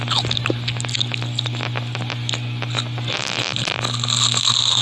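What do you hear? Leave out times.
Crunching and chewing of ampaw, a crisp puffed-rice cake, as it is bitten and eaten: a run of short crackly bites.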